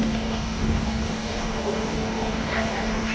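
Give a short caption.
Great Lakes bulk freighter Mesabi Miner's diesel engines running as she moves through broken ice: a steady, even drone.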